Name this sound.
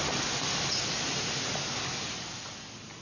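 ambience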